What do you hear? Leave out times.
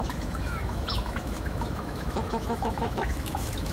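Chickens foraging: soft, scattered clucks now and then, with small ticks and rustles from pecking and scratching in the leaf litter.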